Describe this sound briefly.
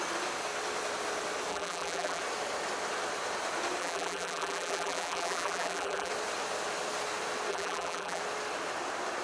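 Four-row rice combine harvester running steadily under load as it cuts and threshes rice: a continuous dense mechanical rattle and hum with a faint steady whine that comes and goes.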